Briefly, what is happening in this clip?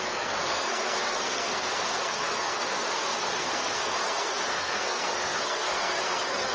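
Rice combine harvester running steadily: a loud, even mechanical noise from the engine and machinery.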